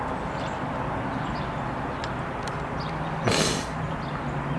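Electric engine-hatch lift on a Four Winns Vista 275 running, a steady low hum under a noisy background as the hatch raises over the engine, with a short hiss about three and a half seconds in.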